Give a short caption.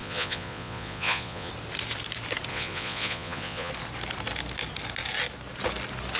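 Fresh green leaves being sliced by hand against a large knife blade: irregular crisp snips and crinkling, a dozen or so sharp cuts at an uneven pace.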